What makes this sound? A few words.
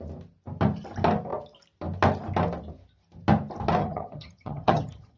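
water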